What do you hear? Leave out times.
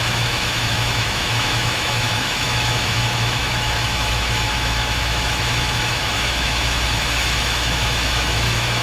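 Steady rush of water from a FlowRider sheet-wave machine, a continuous sheet of water pumped up over the riding surface and churning into foam.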